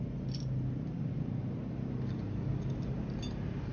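A few faint metallic clinks as a motorcycle's cam sprocket and timing chain are handled and set down, over a steady low engine drone.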